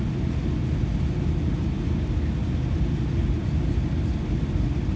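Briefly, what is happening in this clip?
Steady low cabin rumble of a taxiing Boeing 787-10, its engines at taxi idle, heard from inside the cabin.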